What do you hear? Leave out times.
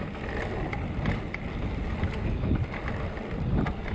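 Mountain bike riding over a dirt singletrack: tyres rolling on dirt and the bike rattling over bumps, with a low rumble of wind on the microphone.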